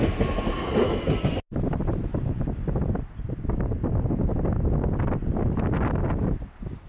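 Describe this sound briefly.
A train running past on the station tracks.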